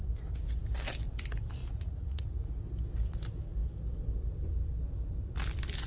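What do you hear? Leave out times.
Clear plastic comic book sleeves crinkling and rustling as they are handled, in several short rustles.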